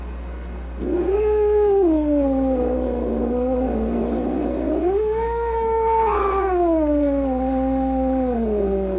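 Domestic cat yowling: two long, drawn-out calls, each starting high and sliding slowly down in pitch, the first beginning about half a second in and the second following straight on. A steady low hum runs underneath.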